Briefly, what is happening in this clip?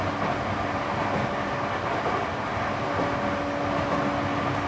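In-cabin running noise of a JR East E235-series electric train's motor car cruising at speed: a steady rumble of wheels on rail with a steady hum from the SiC-VVVF inverter and traction motors.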